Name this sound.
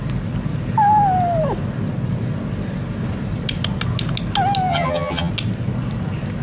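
cat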